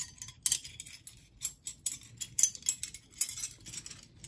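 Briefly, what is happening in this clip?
Steel offset ring spanners clinking and jangling against each other as they are handled.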